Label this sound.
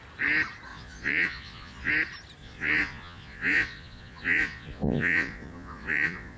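duck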